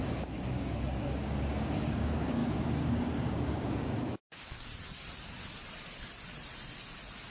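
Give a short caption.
Steady rushing of fast-flowing floodwater, a loud even roar of water noise. Its character changes abruptly several times.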